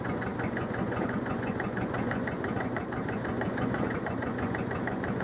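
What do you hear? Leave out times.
International BD-264 four-cylinder diesel in a Drott 100 loader running steadily with a rapid, even beat, just after a cold start and still warming up while it smokes heavily.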